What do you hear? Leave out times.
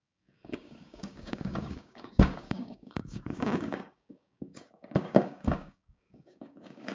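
Cardboard packaging handled by hand: a headphone box opened, with rustling and scraping of the cardboard and a plastic tray, broken by several sharp knocks and taps.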